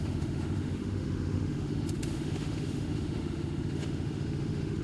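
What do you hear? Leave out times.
An engine running steadily at an even speed, with a few faint clicks and rattles over it.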